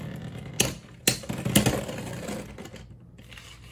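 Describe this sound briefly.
Beyblade X spinning tops whirring and clashing in a plastic stadium.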